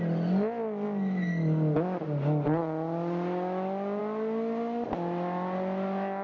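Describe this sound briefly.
Citroën C2 rally car's four-cylinder engine at full effort through a cone slalom, revs rising and falling repeatedly as it lifts and accelerates between gates.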